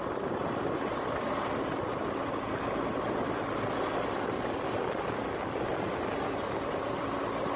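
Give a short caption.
BMW R 1200 GS Adventure's boxer-twin engine running steadily at highway speed under heavy wind rush across the windscreen and microphone.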